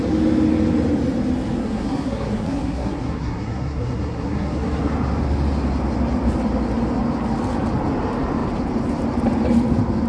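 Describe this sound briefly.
Road traffic: a steady low rumble of passing vehicles.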